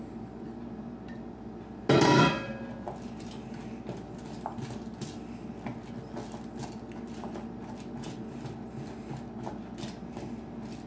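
A stainless steel mixing bowl is set down with one loud ringing clang about two seconds in. After it come many light clicks and scrapes as a spoon spreads chopped vegetables across a foil-lined metal baking sheet.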